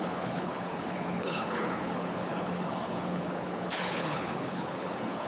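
Plate-loaded chest press machine being worked through reps: a few short metal clinks and creaks from the machine and its weight plates, the loudest about four seconds in.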